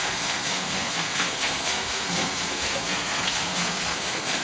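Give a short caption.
Overshot water wheel turning, water pouring from the chute into its buckets and splashing down off the wheel in a steady rush.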